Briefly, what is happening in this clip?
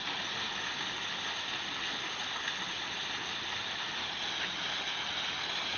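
Water jets of a lit decorative fountain rushing up and splashing back into the basin: a steady, even hiss.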